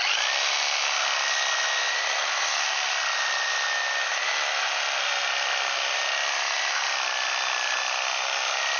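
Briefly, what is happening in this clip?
Reciprocating saw with a metal-cutting blade running at full speed, cutting through hidden screws that hold a deck board to the beam, with a steady whine over the noise of the cut.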